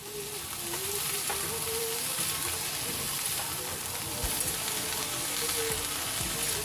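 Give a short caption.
Mixed vegetables sizzling in hot mustard oil in a metal kadai, turned with a metal spatula that scrapes and taps the pan now and then.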